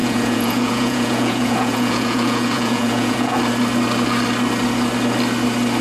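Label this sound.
drill press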